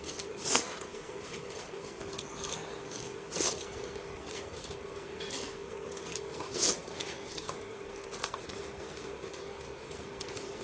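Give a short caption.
Dry, gritty soil being crumbled between the fingers: fine crackling and trickling grains.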